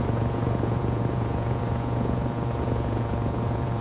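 Steady low hum and hiss of an old film soundtrack, even throughout, with no other event.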